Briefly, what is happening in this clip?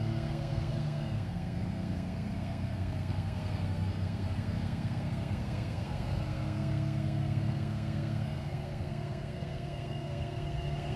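Engine of a loaded GMC water truck running steadily under way, heard from inside the cab.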